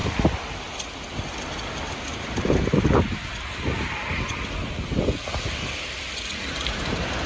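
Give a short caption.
Wind buffeting the microphone in irregular low rumbling gusts.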